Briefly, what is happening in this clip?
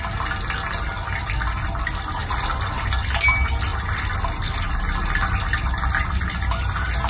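Steady running, gurgling water noise.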